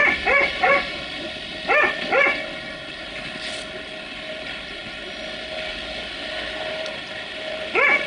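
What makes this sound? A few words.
dog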